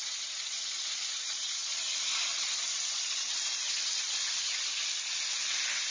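Whole flour-coated roach frying in hot oil in a frying pan: a loud, steady sizzle as the crust forms on the second side. The sound cuts out for a moment near the end.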